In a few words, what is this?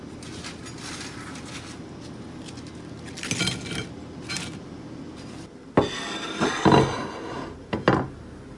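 dishes and utensils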